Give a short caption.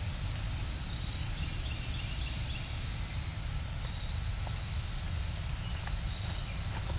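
Outdoor countryside ambience: a steady low rumble of wind on the microphone, a constant high-pitched drone, and scattered faint bird chirps.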